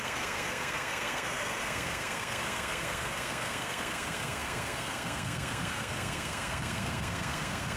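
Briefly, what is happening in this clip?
Busy city street traffic: cars running and passing on a wide road, a steady mix of engine and tyre noise.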